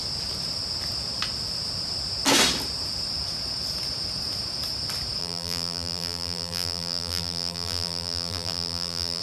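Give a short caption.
Steady high-pitched drone of insects in the forest, with a few scattered knocks and rustles.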